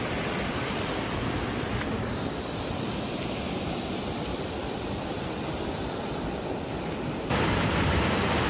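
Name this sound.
river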